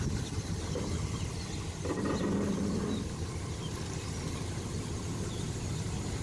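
Dodge Ram 1500 pickup's engine idling steadily, with a brief louder swell about two seconds in.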